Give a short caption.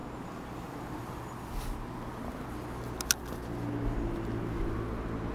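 Road traffic crossing the bridge overhead.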